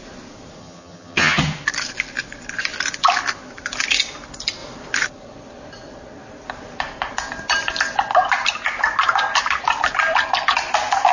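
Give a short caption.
A kitchen utensil clinking and knocking against a bowl. There are a few separate knocks early on.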